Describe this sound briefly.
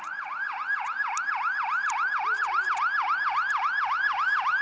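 Emergency siren on a MAN TGL 12.240 fire truck carrying an SHD-25 aerial platform, answering an alarm call. The siren yelps rapidly up and down in pitch and grows louder as the truck approaches.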